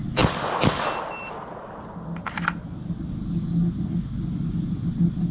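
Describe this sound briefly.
Glock 48 9mm pistol shots outdoors.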